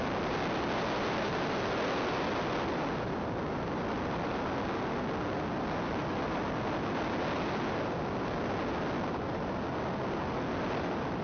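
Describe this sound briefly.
Loud, steady rush of airflow over an action camera riding on a Multiplex EasyStar RC model plane in flight, mixed with the plane's electric pusher motor and propeller.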